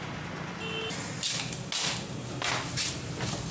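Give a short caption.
Steady low background hum.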